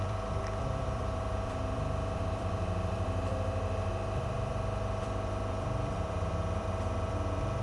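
Espresso machine's pump running steadily as a double shot extracts through the portafilter into two shot glasses.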